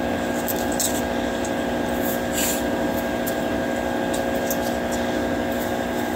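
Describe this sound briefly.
Steady electrical hum made of several unchanging tones, with a few faint clicks here and there.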